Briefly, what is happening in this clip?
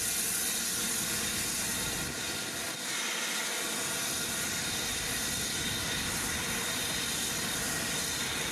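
Two double-headed steam Pacifics, BR Standard Class 7 No. 70000 Britannia leading rebuilt Bulleid West Country No. 34046 Braunton, working a passenger train as they draw closer. There is a steady, loud hiss of exhaust and escaping steam.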